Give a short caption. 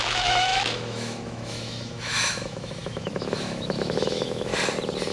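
Film soundtrack of a small dirt bike's engine.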